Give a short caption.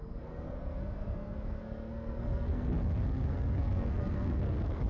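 Honda Deauville V-twin motorcycle riding along, heard from the rider's helmet with wind rumble on the microphone.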